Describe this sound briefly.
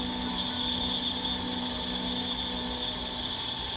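Metal lathe running, turning a metal bar, with steady machine noise.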